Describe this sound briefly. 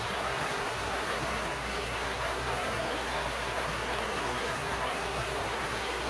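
Steady rushing of a fast, muddy river running high after days of rain, flowing over rocks and small rapids.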